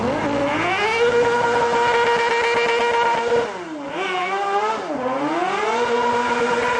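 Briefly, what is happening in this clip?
Small engine of a modified Piaggio Ape three-wheeler revving hard, held high and steady.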